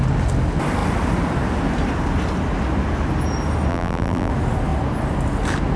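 Street traffic noise: a steady low engine hum under a wash of road noise.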